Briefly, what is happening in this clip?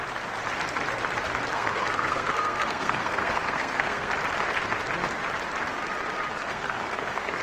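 A crowd applauding steadily, a dense even patter of many hands clapping.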